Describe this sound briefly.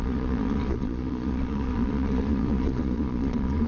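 Loud, steady wind rush on the microphone of a camera mounted on a road bike that is riding at race speed in a pack, a heavy low rumble with no breaks.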